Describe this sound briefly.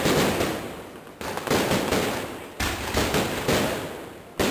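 Close-range aerial fireworks display.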